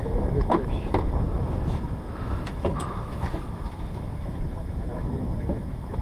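Steady low rumble aboard a small fishing boat, with a handful of sharp clicks and knocks scattered through it.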